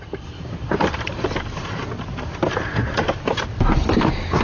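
Hard plastic knocks and clicks from an Evenflo infant car seat being fitted. There is a sharp knock about a second in, then a run of clunks and rattles near the end as the carrier is lowered onto its base.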